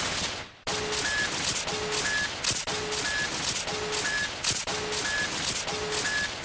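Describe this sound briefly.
Dense, rapid gunfire-like shots.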